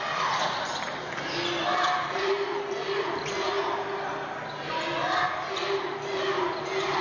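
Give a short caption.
A basketball bouncing on a hardwood court during live play, with short sharp impacts throughout, under indistinct voices of players and spectators and a steady low hum.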